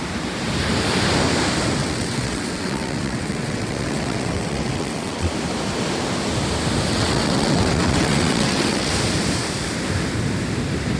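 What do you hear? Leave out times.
Ocean surf breaking on a sandy beach, a steady wash that swells into louder breakers several times, with wind on the microphone.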